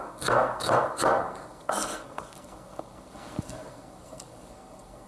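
Kitchen knife chopping red bell pepper on a wooden cutting board: four quick knocks about half a second apart, stopping about two seconds in.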